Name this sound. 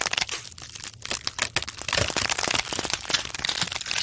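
pencil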